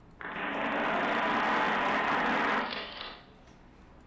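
A loud, steady whirring noise that starts just under half a second in, lasts about two and a half seconds, and dies away.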